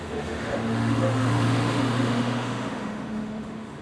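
A road vehicle passing by: its engine hum and tyre noise swell up and fade away over about three seconds.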